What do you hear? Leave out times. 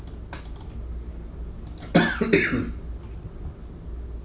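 A few faint clicks.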